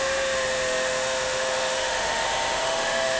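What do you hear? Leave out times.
Large two-stroke chainsaw ripping lengthwise along a log at full throttle while milling planks.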